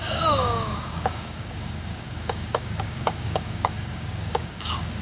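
Knife point tapping on a wooden table between the fingers of a spread hand in the knife game: about ten sharp, uneven taps, coming faster in the middle, heard through a phone's speaker. A short falling, whine-like sound comes just before the taps start.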